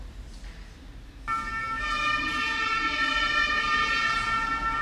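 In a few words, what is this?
tones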